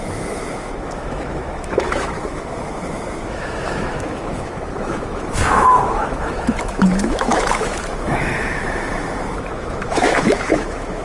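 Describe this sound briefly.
River current flowing steadily, with several short splashes as a hooked rainbow trout thrashes at the surface while being brought to the net.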